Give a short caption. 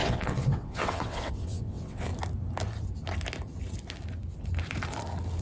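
Silicone spatula folding chopped Oreo cookies into thick cheesecake filling in a glass bowl: a faint run of short, irregular scraping strokes.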